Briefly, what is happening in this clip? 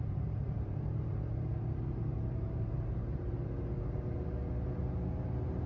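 Citroën C1's three-cylinder engine, with its catalytic converter removed, accelerating hard in third gear, heard from inside the cabin. The engine note climbs steadily in pitch as the revs rise.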